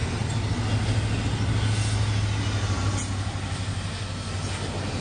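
Union Pacific mid-train distributed-power diesel locomotive passing close by: its engine drone rises to a peak around the middle, then eases off. Beneath it runs the steady roll of double-stack container cars on the rails, with a faint thin wheel squeal in the second half.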